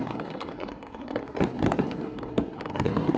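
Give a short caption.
Aerial fireworks display.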